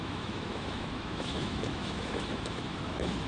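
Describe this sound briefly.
Grappling on a padded mat against a steady background hiss.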